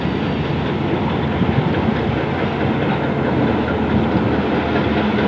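EMD F7 diesel locomotive, its 16-cylinder two-stroke engine running steadily as it pulls a passenger train slowly toward the listener, growing a little louder near the end.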